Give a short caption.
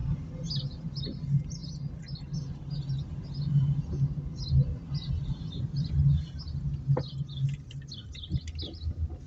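Birds chirping in quick, irregular calls throughout, over the steady low hum of the car's engine and tyres as it drives slowly.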